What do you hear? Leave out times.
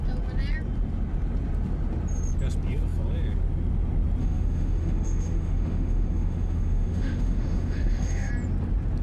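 Land Rover Discovery 2 cruising on the open road, heard from inside the cabin: a steady low rumble of engine and tyre noise.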